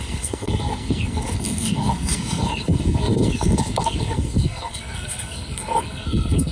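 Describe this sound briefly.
Chickens clucking now and then, with short calls among scattered sharp clicks and knocks.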